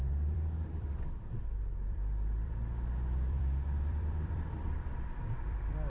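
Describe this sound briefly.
A car driving steadily on an open road, heard from inside the cabin: a constant low engine and road rumble.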